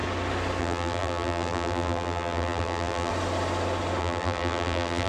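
Diesel locomotive engine running steadily, a continuous low drone.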